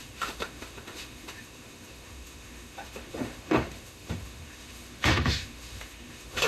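A few separate kitchen knocks and clatters from items being handled, the loudest about three and a half seconds in and again about a second later.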